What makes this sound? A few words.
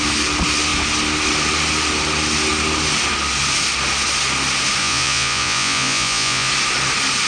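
outboard motor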